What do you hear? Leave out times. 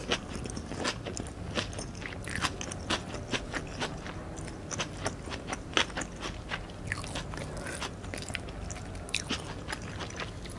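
Close-miked chewing and biting of Vietnamese fresh spring rolls, rice paper wrapped around turkey ham and lettuce.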